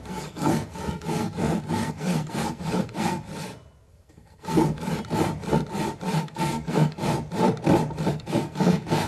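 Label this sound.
hand saw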